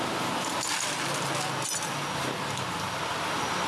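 Steady hum of city street traffic, with a few light clinks about one and two seconds in.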